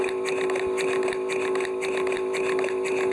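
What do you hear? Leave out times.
Two-cylinder V-type steam engine of a 5-inch gauge Heisler model, running in reverse on compressed air at about 8 psi: a quick, even run of clicking exhaust puffs and rattling valve-gear linkage. Under it is a steady hum from the small spray compressor supplying the air.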